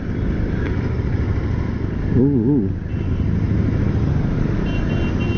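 Royal Enfield Continental GT 650's parallel-twin engine running steadily as the motorcycle is ridden slowly, heard with road and wind noise. A brief warbling tone sounds about two seconds in, and short high beeps come a few times later.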